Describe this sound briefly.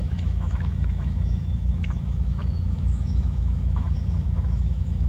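A steady low rumble, with faint small splashes and water sounds from ducks dabbling and feeding at the surface of a pond.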